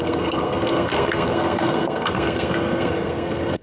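Footfalls of several people in combat boots running on asphalt, an irregular patter of steps, over a steady low hum. The sound cuts off suddenly just before the end.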